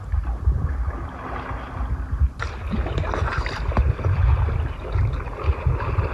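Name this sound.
paddle strokes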